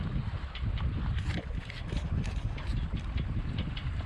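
Wind buffeting the microphone aboard a sailboat under sail, a gusty low rumble, with brief splashes of water along the hull.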